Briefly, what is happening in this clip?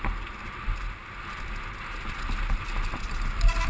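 Mountain bike riding a rough downhill trail: tyres rolling and skidding over dirt and rock with steady rattling, several sharp knocks as the bike hits rocks and wooden features, and a constant wind rumble on the microphone.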